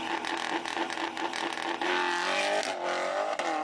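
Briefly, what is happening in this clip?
Tuned Porsche Panamera Turbo S E-Hybrid's twin-turbo V8 accelerating hard from a standing start. The engine note climbs and drops back at each of several quick upshifts.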